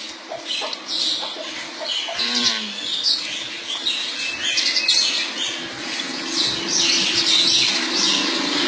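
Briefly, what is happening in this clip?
Lovebirds chirping in a steady stream of short, high cheeps.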